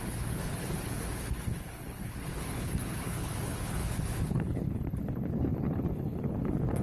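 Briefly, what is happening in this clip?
Steady cabin noise inside a GMC Yukon Denali, a deep rumble with a rushing hiss from the idling engine and climate-control fan.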